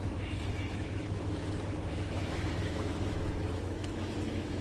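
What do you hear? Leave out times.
Steady low hum of a boat motor running, with wind buffeting the microphone.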